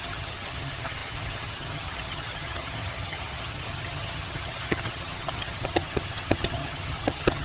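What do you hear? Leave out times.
Steady hiss of rain.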